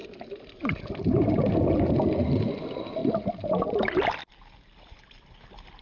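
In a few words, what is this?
water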